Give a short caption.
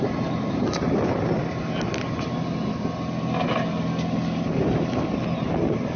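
Willys Jeep engine running steadily to drive its rear-mounted backhoe, with a few sharp clicks as the backhoe works.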